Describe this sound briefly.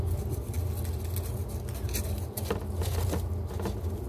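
A young squirrel scrabbling and rustling through dry hay and leaves, with many light, scattered taps and scratches, over a steady low hum.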